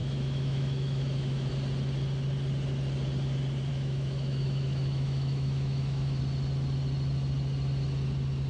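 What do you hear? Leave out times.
Helicopter in flight heard from inside the cabin: a loud, steady drone of engine and rotors, with a strong low hum and a faint high whine above it.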